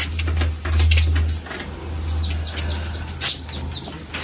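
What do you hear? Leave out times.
Chickens cheeping and peeping repeatedly.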